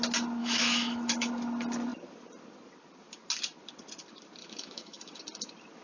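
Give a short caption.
Small metallic clicks, taps and rattles of hand tools and aluminium machine parts being handled and fitted together.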